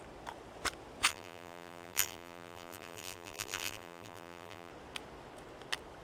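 Steady rush of a mountain stream, with a dozen or so sharp irregular clicks and light rattles over it, a small cluster about three and a half seconds in.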